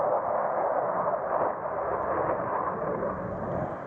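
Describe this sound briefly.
JAS-39 Gripen fighter's single turbofan engine heard in flight overhead.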